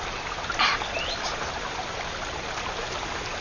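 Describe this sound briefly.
Steady rush of running stream water.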